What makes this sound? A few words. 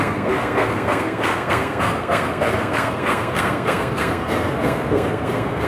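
train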